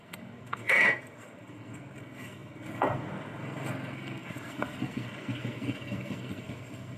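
A sharp knock with a short ringing tone about a second in, then a duller knock about two seconds later, as the treadmill's white metal frame and handlebars are moved about in their cardboard box. A low steady hum runs underneath and grows louder.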